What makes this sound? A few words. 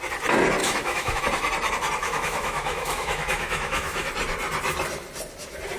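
dog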